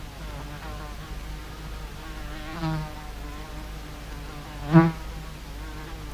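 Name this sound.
fly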